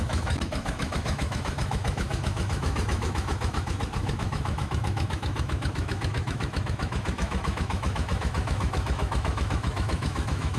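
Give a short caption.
Single-cylinder 24-horsepower diesel engine of a three-wheeled công nông truck chugging steadily under load as it hauls a full bed of sand, its rapid even firing beats loud and close.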